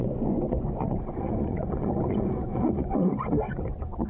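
Muffled underwater sound of pool water swishing and bubbling around a capsized kayaker as she moves her paddle to roll up, heard from underwater.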